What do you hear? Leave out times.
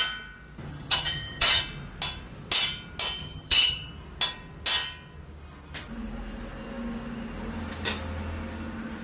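Hammer tapping the spindle and bearing down into a circular saw's aluminium gear housing.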